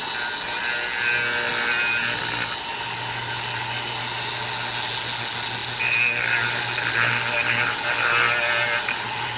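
Flexible-shaft rotary tool running steadily, its abrasive cartridge roll deburring and chamfering the port edges inside a two-stroke motorcycle cylinder. The rougher grinding comes in two spells, about one and a half seconds in and again from about five and a half to eight and a half seconds in.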